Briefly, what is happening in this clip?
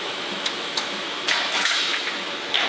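Steel parts being handled on a steel welding table: a few light clicks.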